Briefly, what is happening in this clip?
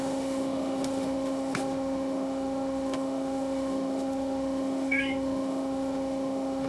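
Rollover car wash machinery heard from inside the car: a steady electric whine with several fixed pitches.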